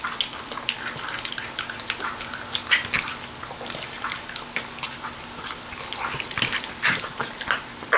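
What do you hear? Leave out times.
A Miniature Pinscher chewing and biting raw chicken: irregular wet crunches and clicks of teeth.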